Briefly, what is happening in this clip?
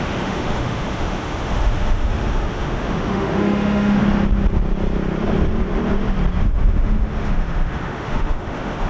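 City road traffic with wind buffeting the microphone.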